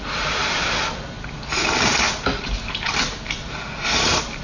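Hot and sour noodles slurped from a cup, in a run of about four wet, hissing slurps. The longest and loudest comes about one and a half seconds in.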